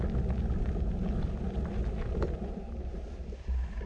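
Steady low wind rumble buffeting the microphone of a moving e-bike rider, with scattered small knocks and rattles from the ride.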